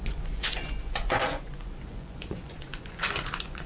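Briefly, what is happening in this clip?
Hands handling ground venison at a kitchen counter: small crinkles of its plastic wrapping and light clicks and knocks of a knife and meat against a ceramic plate and steel bowl.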